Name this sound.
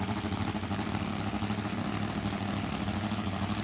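motorcycle engine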